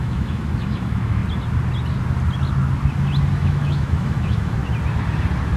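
Outdoor ambience: a steady low hum with many short, high chirps scattered through it.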